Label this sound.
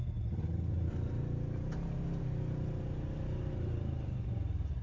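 UTV engine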